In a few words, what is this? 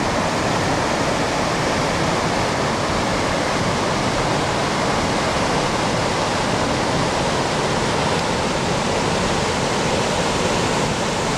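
waterfall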